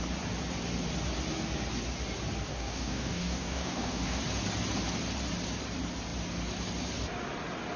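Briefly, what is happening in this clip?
Tunnel car wash equipment: water jets spraying onto a car make a steady hiss.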